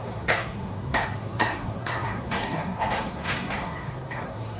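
A cooking utensil clinking and scraping against a wok as food is stirred: a string of irregular knocks, about two a second, over a steady low hum.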